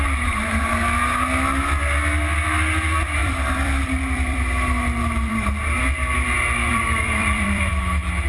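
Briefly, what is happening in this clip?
Motorcycle engine on a racetrack lap, its note climbing and falling several times as the rider accelerates out of corners and shuts off for the next ones. A heavy, steady wind rush on the bike-mounted camera's microphone runs underneath.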